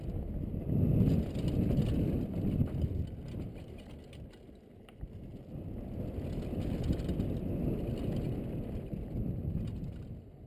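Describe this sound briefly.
Downhill mountain bike running fast over a rough, rutted gravel trail, heard from a helmet camera.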